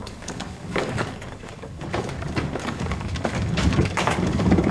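Footsteps and movement of several people, with irregular knocks and scuffs over a low rumble that builds toward the end.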